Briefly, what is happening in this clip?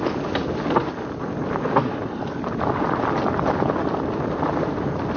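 Steady rumble and rattle of a Himiway Cobra fat-tyre e-bike riding fast over a dirt trail.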